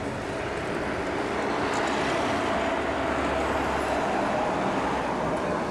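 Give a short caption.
Boeing 737-900ER's CFM56-7B turbofans at takeoff power.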